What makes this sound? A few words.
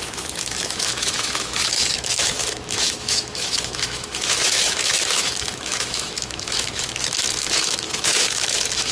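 plastic bag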